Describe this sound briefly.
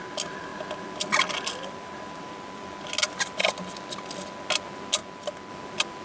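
Small parts being handled by hand during assembly: irregular sharp clicks and taps, a few clustered together, over a faint steady high whine.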